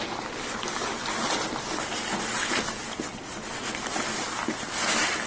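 Crumpled newspaper bedding rustling and crackling as a mother dog and her newborn puppy shift about on it, with a swell of rustling and then one sharp crackle near the end.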